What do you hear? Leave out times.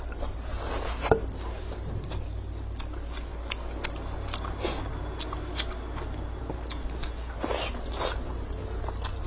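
Close-miked chewing and biting of a mouthful of braised pork belly with preserved mustard greens and rice, with many short sharp clicks and taps, over a steady low hum.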